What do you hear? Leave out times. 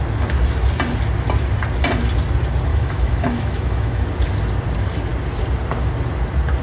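Meat frying in menudo sauce in a non-stick pan, sizzling steadily, while a wooden spatula stirs it with scattered scraping clicks.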